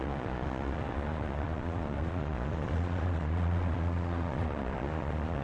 Praha, hlavní nádraží, old station hall - old station hall, steps and ambience
the cafe has disappeared, no vienna waltz here anymore. only few people are using this entrance. steps of passers-by on a piece of wood on the floor, hall ambience.
(SD702, AT BP4025)